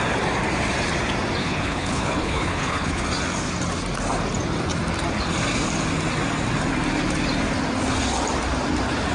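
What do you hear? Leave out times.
City street traffic: a steady wash of passing cars and road noise.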